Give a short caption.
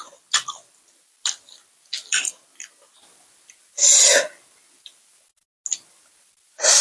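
A person eating raw salmon salad wrapped in fresh leafy greens: wet mouth clicks and chewing.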